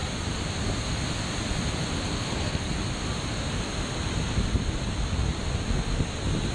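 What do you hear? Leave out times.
Ban Gioc waterfalls: a steady, loud rush of water falling close by and crashing into the pool below.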